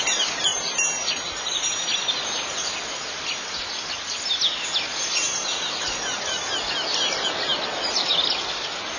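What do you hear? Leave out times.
High tinkling chimes ringing continuously, with louder flurries of strikes several times.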